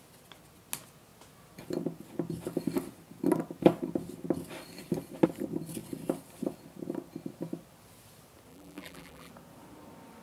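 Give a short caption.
Small fine-mesh strainer being tapped and shaken rapidly to sift powdered sugar over chocolate-coated nuts in a glass bowl.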